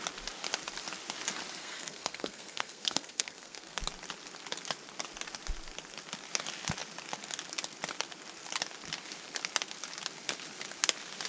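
Steak frying in a pan on a camping gas stove, sizzling and spitting in a dense run of irregular crackles over a steady hiss, with one louder pop about five and a half seconds in.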